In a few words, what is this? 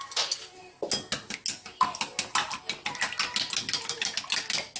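chopsticks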